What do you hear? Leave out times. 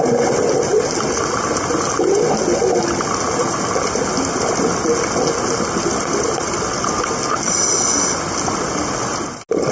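A scuba diver breathing underwater, heard through the camera housing: short hisses from the regulator on each inhale alternate with longer rumbling gushes of exhaled bubbles, over several breaths, with fainter steady hiss before and after.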